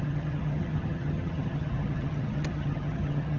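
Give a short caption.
Car engine idling steadily, heard from inside the cabin.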